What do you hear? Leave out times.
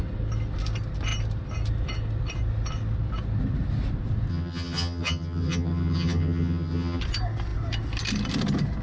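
Steel rigging chain clinking and rattling as it is handled.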